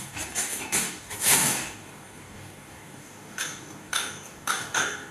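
Kitchen clatter of metal utensils against pots and pans. A run of knocks and scrapes, loudest about one and a half seconds in, is followed after a pause by four or five sharp clinks that ring.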